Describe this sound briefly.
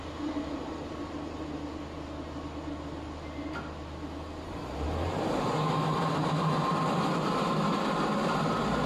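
Vehicle inspection roller tester running with the car's front wheels turning on its rollers.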